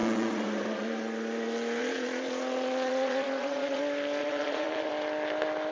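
Porsche 961's 2.9-litre twin-turbo flat-six pulling away under acceleration, its note rising slowly and steadily without a gear change.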